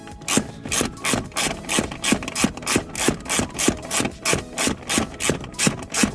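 Socket ratchet wrench worked back and forth in quick, even strokes, about three a second, clicking as it runs in a bolt.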